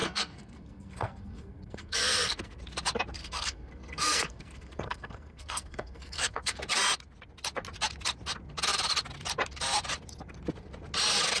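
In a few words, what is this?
cordless drill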